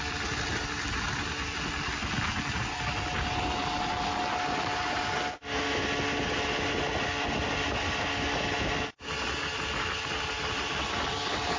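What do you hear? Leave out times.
Motorboat engine running steadily as the boat tows a tube, a steady hum over the rush of wind and water, broken by a few brief gaps.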